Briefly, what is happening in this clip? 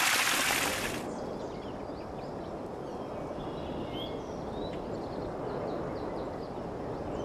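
Running water.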